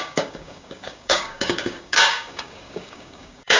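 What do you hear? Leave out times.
Stainless steel tray clanking and scraping against a stainless steel container as it is fitted in and pressed down onto pickled peppers in brine. About seven separate metal knocks.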